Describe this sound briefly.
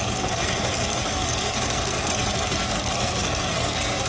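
JUKI LBH-783 industrial buttonhole sewing machine running steadily as it stitches a buttonhole in denim.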